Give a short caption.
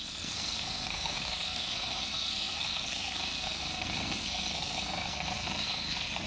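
Diesel-engine-driven circular saw running and ripping a coconut-palm trunk lengthwise, with a steady high saw whine over the engine.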